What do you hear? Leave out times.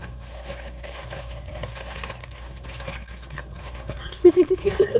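Plastic inner bag of a boxed cake mix crinkling and tearing as it is pulled open by hand.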